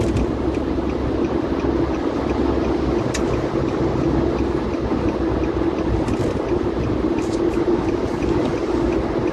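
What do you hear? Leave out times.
Steady road and engine noise of a car cruising on a highway, heard from inside the cabin, with a low rumble underneath.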